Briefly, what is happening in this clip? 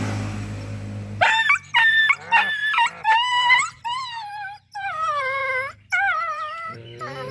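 Injured dog whimpering and whining in pain as its leg is bandaged.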